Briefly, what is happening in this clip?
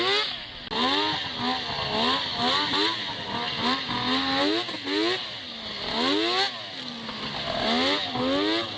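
Yamaha 700 triple two-stroke snowmobile engine under way, the throttle opened and closed over and over so its pitch rises and falls repeatedly.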